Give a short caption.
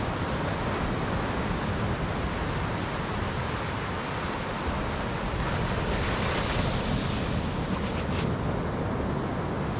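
Sea surf washing onto a beach as a steady rush.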